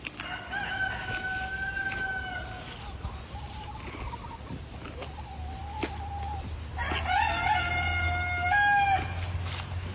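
Rooster crowing: three long, held crows, the middle one fainter and the last the loudest, with a wavering start.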